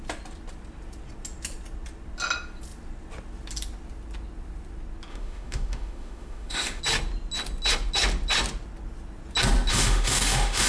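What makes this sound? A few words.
impact driver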